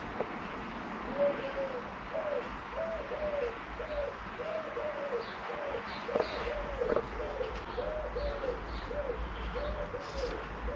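A pigeon cooing, a long run of low rise-and-fall notes repeated about one or two a second, with a few light clicks in between.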